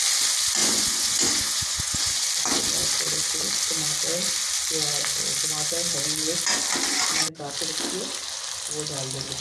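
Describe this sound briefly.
Sliced onions sizzling in hot oil in a steel karahi, with a metal spatula scraping and clinking against the pan as they are stirred.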